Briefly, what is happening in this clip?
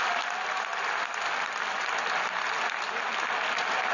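Football stadium crowd applauding after the final whistle, a dense wash of clapping with sharp individual claps standing out close by.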